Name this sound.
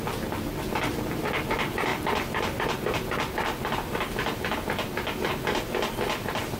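plastic bag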